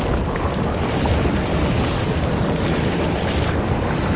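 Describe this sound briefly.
Deep, continuous rumbling of an underwater volcanic eruption.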